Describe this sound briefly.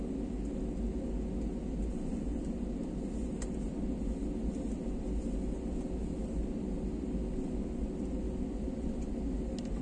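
Steady hum and rumble of an airliner's jet engines at low taxi thrust, heard from inside the cabin, with a few faint clicks.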